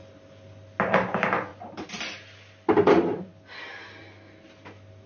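Dishes and metal cutlery clattering as they are handled and set down on a countertop, in three short bursts, the loudest about two and a half seconds in. A steady low hum runs underneath.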